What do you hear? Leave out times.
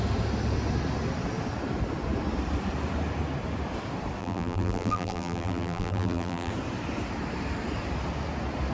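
City street traffic.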